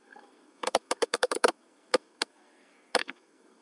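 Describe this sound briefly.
Clicks of a computer mouse and keyboard. Single clicks.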